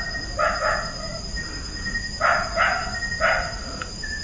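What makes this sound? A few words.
dog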